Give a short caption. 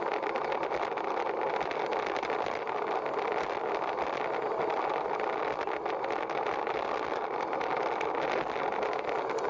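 Steady, unbroken rush of wind and tyre noise on a camera riding on a racing bicycle at speed.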